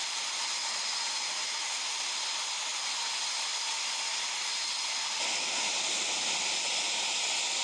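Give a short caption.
Eurofighter Typhoon's EJ200 jet engines running at taxi power: a loud, steady high whine over a rushing hiss.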